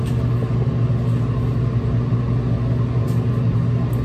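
A steady low mechanical hum, even in pitch and level throughout, with a few faint ticks over it.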